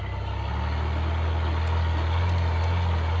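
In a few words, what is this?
buggy engine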